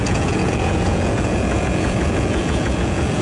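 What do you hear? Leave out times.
Steady road traffic noise from a busy street, with vehicles passing throughout.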